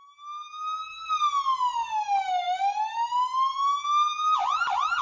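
Emergency vehicle siren, fading in and then sounding a slow wail that rises, falls and rises again, switching near the end to a fast yelp of about four sweeps a second.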